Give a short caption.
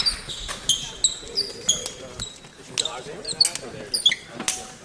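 Basketballs bouncing on a hardwood gym floor, a quick irregular run of sharp thuds, mixed with short high-pitched sneaker squeaks and indistinct voices.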